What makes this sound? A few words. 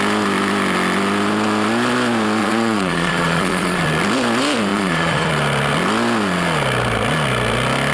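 dirt bike engine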